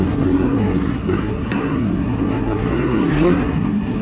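2021 Yamaha YZ250FX's 250 cc single-cylinder four-stroke engine running under load, its pitch rising and falling with the throttle. It climbs to a peak about three and a half seconds in, then drops as the throttle is rolled off.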